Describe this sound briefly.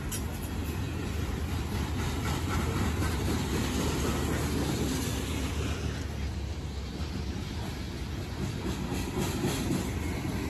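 Freight train of open-top hopper cars rolling past close by: a loud, steady rumble of steel wheels on rail.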